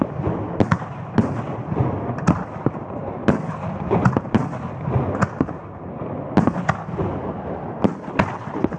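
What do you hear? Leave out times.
Aerial fireworks display.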